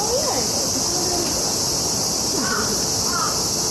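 Cicadas droning in a steady, high-pitched chorus that does not change, with fainter rising and falling voices underneath.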